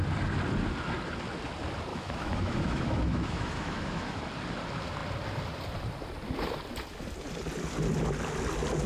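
Wind rushing over the microphone, with water sloshing around a canoe on open water. The noise swells and eases unevenly in gusts.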